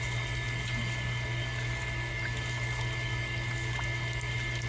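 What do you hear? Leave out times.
Small electric motor driving the rollers of a miniature sugarcane juicer, a steady whine.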